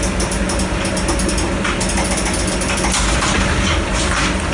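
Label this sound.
parakeet wings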